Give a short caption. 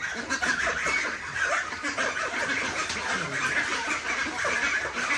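Poultry clucking and calling, many overlapping short calls over a steady hiss.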